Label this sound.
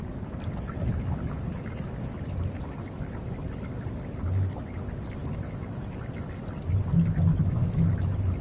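glacier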